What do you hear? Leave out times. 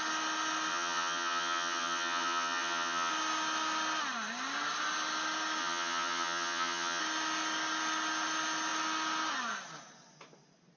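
Heat gun running steadily, its fan motor giving a steady hum with air hiss as it blows hot air onto a taped metal fishing spoon.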